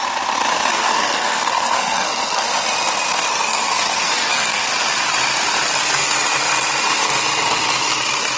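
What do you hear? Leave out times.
Battery-powered chainsaw cutting through a dead log.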